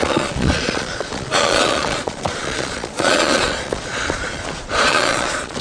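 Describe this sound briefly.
A man breathing hard while running, five heavy, evenly spaced breaths.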